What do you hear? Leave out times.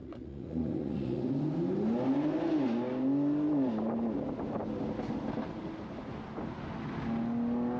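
Inside the cabin of a 750 hp BMW X3 M.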